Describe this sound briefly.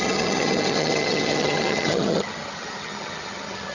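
Bandsaw running and cutting through a hardwood plank, a steady sawing noise with a thin high whine.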